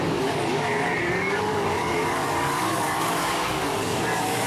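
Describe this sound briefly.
A field of IMCA Modified dirt-track race cars' V8 engines running hard around the oval. Their pitch rises and falls as cars pass, with no break.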